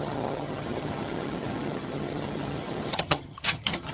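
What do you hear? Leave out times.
Wind buffeting the microphone over the steady rush of water from a boat running offshore.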